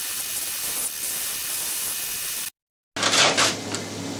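Metal lathe running while it turns the seal face of a cast water-pump impeller: a steady hiss at first. The sound drops out completely for about half a second just past halfway, then comes back as a short rush of noise and a steady low motor hum.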